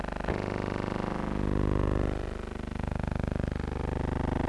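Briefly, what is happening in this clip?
Steady hum and hiss of an old optical film soundtrack, changing level abruptly at the splices.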